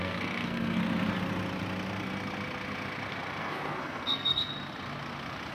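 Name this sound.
bus horn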